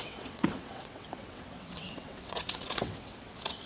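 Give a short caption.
Boots stepping and scuffing on loose rock.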